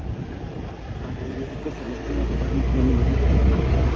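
Motor scooter being ridden: a steady low engine and road rumble that grows louder about halfway through.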